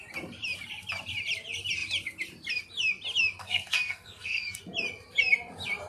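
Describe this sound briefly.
Fourteen-day-old chicks peeping rapidly in a continuous run of short, high, falling cheeps while a chick is held for eye and nose drop vaccination.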